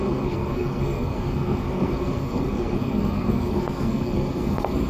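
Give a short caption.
Homemade large-format 3D printer running a print: its stepper motors and print-head fan give a steady mechanical hum.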